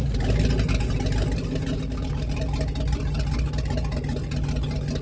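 Boat engine idling steadily with an even pulse, after a loud burst right at the start.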